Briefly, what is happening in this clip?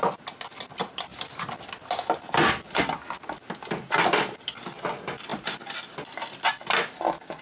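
Plastic case of a Commodore 128 power supply being handled and fitted back together: irregular clicks, knocks and light rattles of plastic, some sharper than others, with cables shifting.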